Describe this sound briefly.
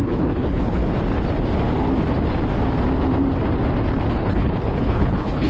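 Off-road race car's engine revving hard and pulling through the gears, its pitch climbing several times as the car accelerates, over a constant rush of wind and driving noise picked up by a bonnet-mounted camera.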